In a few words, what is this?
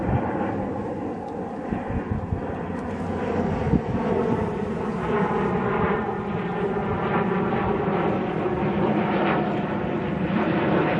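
engine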